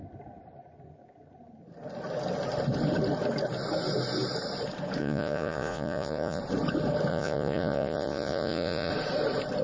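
Underwater sound picked up through a dive camera's housing: a loud rushing, crackling water noise that starts suddenly about two seconds in, with a brighter hiss swelling twice.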